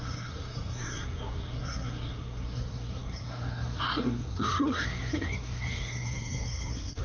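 Indoor room ambience: a steady low hum with faint, scattered short sounds, and a few louder brief sounds about three and a half to four and a half seconds in.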